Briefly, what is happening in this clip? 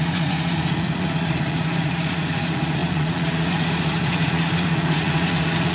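New Holland FX40 self-propelled forage harvester running under load as it picks up and chops a grass swath: a steady deep engine drone over the rush of the crop through the machine.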